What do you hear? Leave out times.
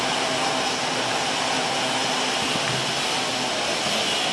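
Bubble-water filling and capping machine running: a steady mechanical whir with a few held tones.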